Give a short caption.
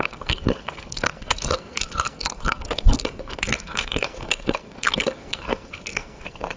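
Close-miked chewing of raw abalone sashimi: a long run of irregular small clicks and wet mouth sounds as the firm flesh is chewed.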